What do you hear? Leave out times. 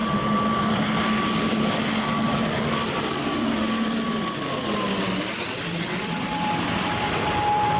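Mandarin Airlines ATR 72-600 turboprop on final approach, flying low overhead with its Pratt & Whitney PW127 engines and six-blade propellers running.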